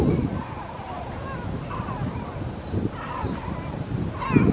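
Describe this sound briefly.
A flock of gulls calling over and over, short overlapping cries and yelps.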